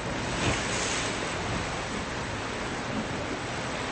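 Sea surf washing up a sandy beach: a steady rush of breaking waves that swells briefly about a second in.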